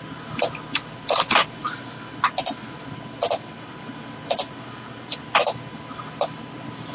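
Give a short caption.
Computer keyboard and mouse in use.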